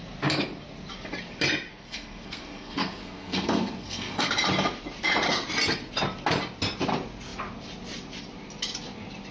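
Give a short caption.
Metal water-pump parts clinking and clattering as they are handled and set down on a steel workbench.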